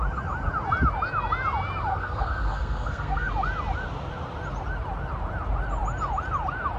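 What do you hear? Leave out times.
An emergency-vehicle siren: a slow wail that falls away.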